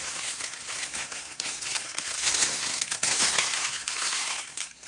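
Small plastic bags of diamond painting drills crinkling and rustling as they are handled and sorted, with a few sharp clicks. It is loudest in the middle and quieter near the end.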